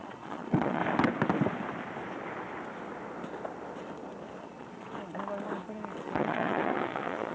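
Rifle shots on a firing range: a quick cluster of three or four sharp cracks about half a second in and one more crack near the end, over a steady background of more distant firing.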